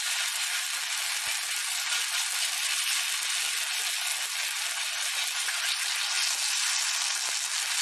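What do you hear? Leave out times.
Potato pancakes frying in oil on a griddle pan over a portable gas stove.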